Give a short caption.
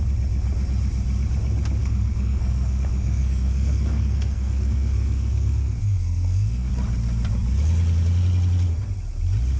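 Off-road 4x4's engine running at low revs under changing throttle as the truck works along the trail.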